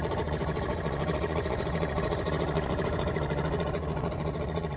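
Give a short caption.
Yamaha 200 hp HPDI two-stroke V6 outboard, cowling off, running steadily.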